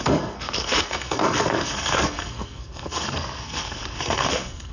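Rustling and crinkling of a yellow padded mailer envelope as it is shaken and handled. Several sharp crackles come in the first couple of seconds, and the sound grows softer toward the end.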